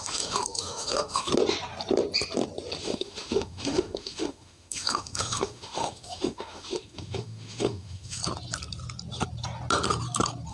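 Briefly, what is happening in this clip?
Close-miked crunching and chewing: a person biting and chewing something hard and crumbly, with many sharp crackly bites.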